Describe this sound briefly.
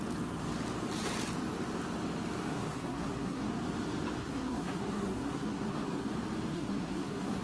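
JCB 3DX backhoe loader's diesel engine running steadily under load while the backhoe digs soil. Brief higher whines come now and then, with a few sharp knocks.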